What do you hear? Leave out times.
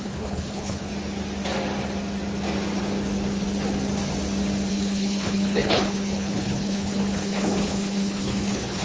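Hydraulic plate rolling machine running as it rolls a steel sheet.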